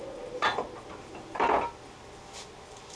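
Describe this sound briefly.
Wood lathe's motor hum fading away as it stops.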